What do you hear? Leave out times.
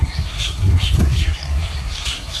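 Birds calling: a quick run of chirps and short falling whistled notes.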